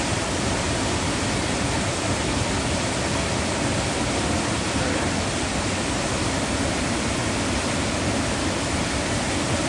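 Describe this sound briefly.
Water spilling over a small dam in two short falls onto rocks below, a steady, even rush of falling water.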